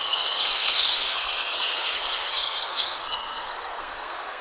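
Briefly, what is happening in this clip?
A songbird sings two long twittering phrases of rapid, high notes.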